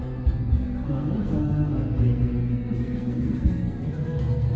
Karaoke, Traffic Sound, Small village
Sony PCM D50+ Soundman OKM II